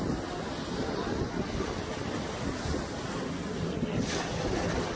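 Steady wind buffeting the microphone, with the rush of small waves breaking on a sandy shore behind it.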